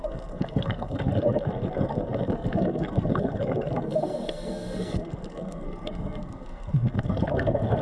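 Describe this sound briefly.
Underwater water noise picked up by a camera submerged at a coral reef: a steady, muffled sloshing and crackling.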